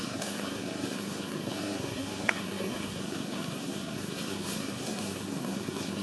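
A motor engine running steadily, a continuous low hum. A single sharp click sounds about two and a half seconds in.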